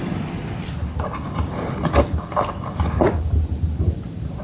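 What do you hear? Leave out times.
A few scattered soft crunches and taps, spaced irregularly, as a kitten bites and claws at the torn edge of a cardboard box.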